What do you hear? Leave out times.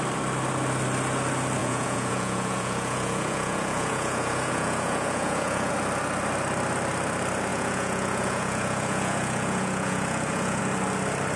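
Small engine driving a grinding mill as it grinds a rice husk and corn cob mix into bran meal.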